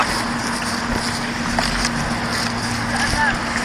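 Steady faint hum under outdoor background noise, with a faint distant voice about three seconds in.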